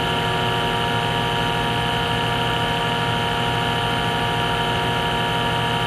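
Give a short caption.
Steady electric hum of a small motor, with several fixed tones and no change in level or pitch.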